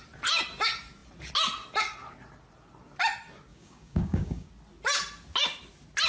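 French bulldog puppy yapping: about ten short, high-pitched barks, mostly in quick pairs. A couple of dull low thumps come about two-thirds of the way in.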